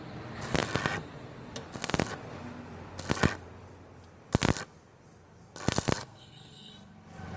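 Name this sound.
welding arc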